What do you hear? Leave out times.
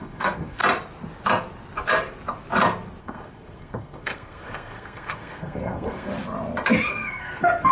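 Irregular clicks and knocks of metal parts and fasteners being handled while a wheel is bolted onto a new portable generator's frame.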